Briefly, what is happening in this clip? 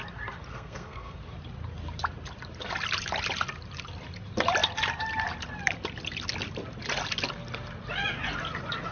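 Water splashing and sloshing in a metal basin as raw beef is rinsed and rubbed by hand, coming in about half a dozen irregular bursts.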